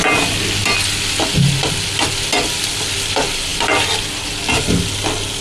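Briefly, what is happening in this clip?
Spatula stirring chopped onions in a metal kadai.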